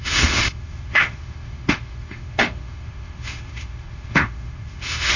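Dry, crispy banana skins being turned over by hand on a large metal tray: a few separate sharp clicks and taps, with short rustles, the longest near the end as a black plastic sheet is handled.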